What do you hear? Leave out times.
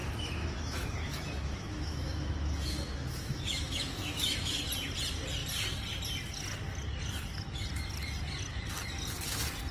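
Small birds chirping and calling over a steady low rumble, with a few sharp clicks.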